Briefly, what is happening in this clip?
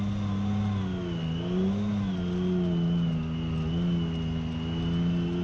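Side-by-side UTV engine running under throttle.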